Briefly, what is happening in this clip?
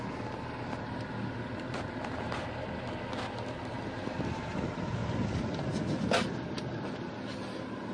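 Carolina Skiff's outboard motor running steadily underway, with wind and water noise from the moving hull.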